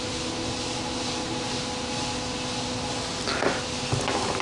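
Small parts and tools handled on a workbench: one sharp click about three and a half seconds in, then a few lighter clicks, over a steady background hum.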